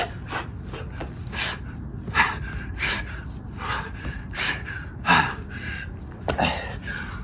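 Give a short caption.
A man breathing hard and gasping during burpees.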